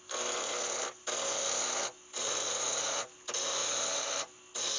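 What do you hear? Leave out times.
Galaxi DVR wood lathe coming up to speed.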